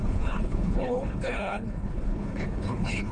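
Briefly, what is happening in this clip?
Steady low drone of a car's engine and tyres at highway speed, heard inside the cabin.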